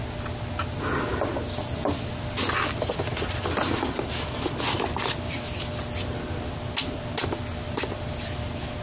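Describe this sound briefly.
Light rustles and taps of a kraft paper bag being handled and excess embossing powder tipped off it.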